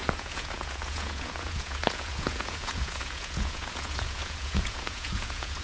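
Steady rain with many separate drops tapping sharply close by on an umbrella overhead, and a low rumble underneath.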